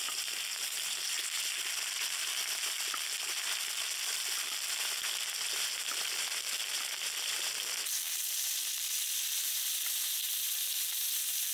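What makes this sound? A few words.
frying steak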